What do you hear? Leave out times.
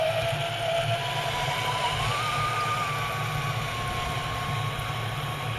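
Electric motor and gear whine of a radio-controlled scale crawler truck, rising and falling in pitch as it is throttled, over a steady low hum.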